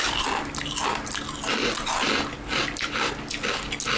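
Crunchy baked cheddar protein puffs being chewed: quick, irregular, crackly crunches.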